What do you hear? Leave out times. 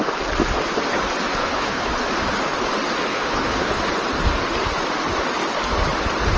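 River water rushing steadily, a constant flowing noise of the current, with a few short low thumps on the microphone.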